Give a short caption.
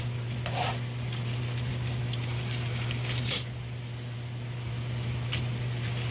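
Light, scattered clicks and taps of a filleting knife and gloved hands working a large flounder fillet on a plastic cutting board, over a steady low machine hum.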